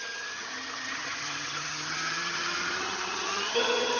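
RC jet boat's electric motor and jet pump running under throttle: a whine that rises slowly in pitch, then steps up to a higher steady note near the end, over the hiss of the pump's water jet spraying from the stern nozzle.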